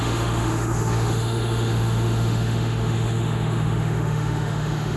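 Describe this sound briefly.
Tractor diesel engines running steadily as tractors pull a loaded grain trolley along a muddy field track.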